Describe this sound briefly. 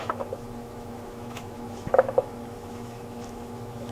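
A few light clicks and knocks as a plastic food-processor bowl is handled and shredded raw potato is dropped into a cast iron skillet.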